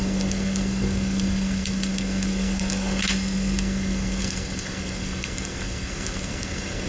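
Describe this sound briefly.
Thin pancake batter sizzling in a non-stick frying pan while a spatula scrapes and taps against the pan as the pancake is loosened and turned over, with a handful of sharp clicks and knocks.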